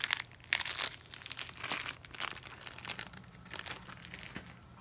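Clear plastic packaging crinkling as it is handled, in irregular bursts that are busiest over the first couple of seconds and thin out to a few fainter rustles later.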